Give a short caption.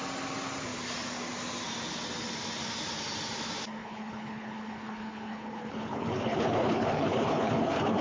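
Metal lathe with a steel bar in its chuck, its whine falling steadily in pitch as it slows.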